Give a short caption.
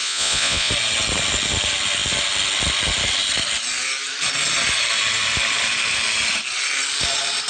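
Angle grinder with a cracked diamond blade cutting into a cement roof tile.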